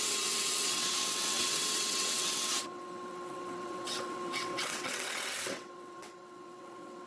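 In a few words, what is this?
power drill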